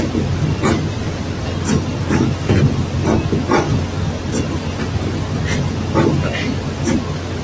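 Ballpoint pen scratching short, quick strokes on paper, faint, about one or two strokes a second.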